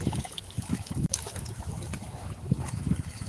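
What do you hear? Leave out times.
Sea water lapping and slapping against the hull of a small wooden fishing boat in irregular low surges, with a few light clicks.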